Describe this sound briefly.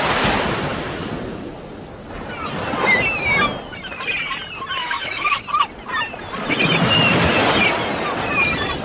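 Sea water sloshing and splashing around a camera as it moves between underwater and the surface.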